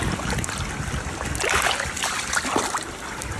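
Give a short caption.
Rainwater running and trickling through a drain partly blocked with leaf litter and sticks.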